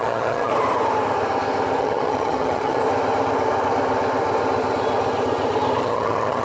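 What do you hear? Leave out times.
Motorcycle engine running steadily.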